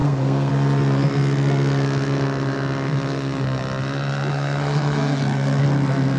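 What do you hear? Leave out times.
Engine and propeller of a 50%-scale Yak 54 radio-control plane running at hover power, its pitch wavering up and down as the throttle is worked to hold the plane hanging nose-up.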